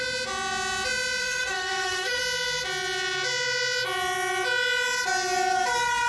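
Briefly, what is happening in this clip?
Dutch fire engines' two-tone sirens sounding.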